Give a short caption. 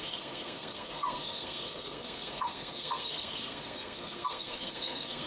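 Birds calling with insects.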